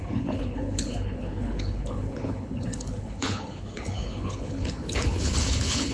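Fingers squishing and kneading soft food on a plate, with small wet clicks and one sharper click about three and a half seconds in.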